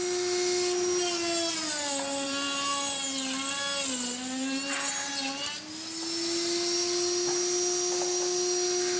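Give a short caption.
Electric power tool motor working wood, running with a steady whine.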